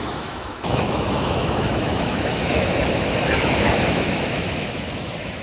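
Ocean surf breaking and washing up the sand, with wind on the microphone, easing off near the end.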